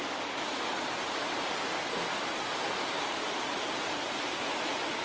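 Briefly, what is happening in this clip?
Steady, even rushing hiss with no breaks or changes, like running water or white noise.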